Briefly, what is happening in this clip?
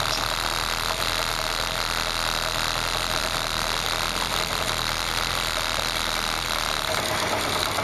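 Kawasaki Zephyr 550's air-cooled inline-four engine running steadily at idle.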